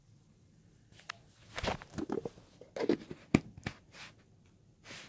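Handling noise: rustling with several sharp clicks and knocks as plastic hair-product containers are handled and moved, the loudest knock near the end.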